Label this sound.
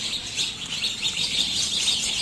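birds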